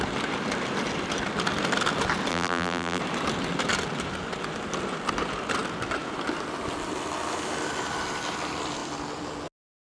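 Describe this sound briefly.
00 gauge model locomotives running on the layout track.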